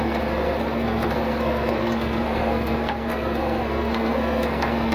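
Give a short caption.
Tow truck engine running steadily while it drives a winch pulling a stuck box truck out of a ditch, a constant mechanical drone with a held tone.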